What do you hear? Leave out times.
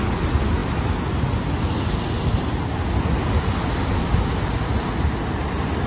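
Heavy ocean surf breaking over a rocky shoreline: a continuous, even rush of whitewater with no single crash standing out. Wind rumbles low on the microphone underneath.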